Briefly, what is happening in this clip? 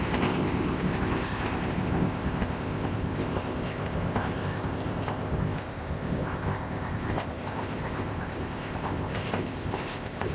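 A string of freight cars, tank cars and a boxcar, rolling slowly in reverse, shoved by locomotives well out of earshot. There is a steady rumble of steel wheels on the rails.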